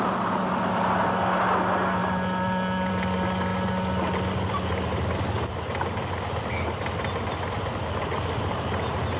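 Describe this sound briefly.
A car driving along a dirt road.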